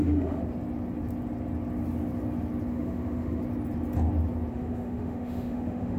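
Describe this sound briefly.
Hafco TM-26120G centre lathe running under a single-point threading cut on a 6-inch induction-hardened chrome bar.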